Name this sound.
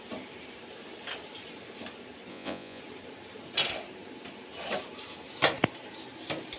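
cough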